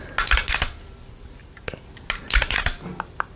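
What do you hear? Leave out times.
Close-miked plastic clicking from a small handheld camera being triggered.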